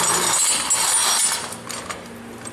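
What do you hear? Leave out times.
Steel rods and small metal parts of a cloth-cutting machine's accessory kit being handled, clinking and rattling against each other in uneven bursts, with a few sharp ticks.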